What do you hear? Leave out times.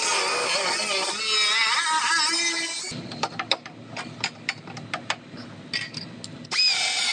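Pneumatic cut-off wheel whining as it cuts through car-body sheet metal.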